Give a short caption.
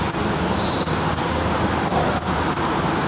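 Black redstart nestlings begging.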